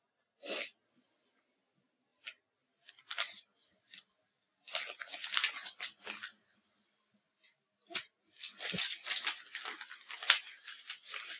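Sterile paper-and-plastic medical packaging being handled and peeled open, crinkling and tearing in short bursts, with two longer stretches of rustling in the second half. Small plastic parts tick now and then, with a sharp click near the end.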